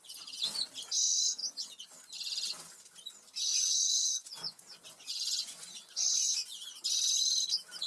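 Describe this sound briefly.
Norwich canaries singing.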